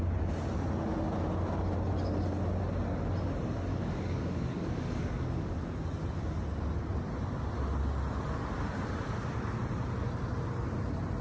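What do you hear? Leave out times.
Road traffic on a wide city street.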